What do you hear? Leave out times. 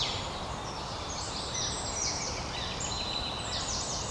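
Several songbirds singing at once: overlapping high chirps and trills over a faint steady background hiss.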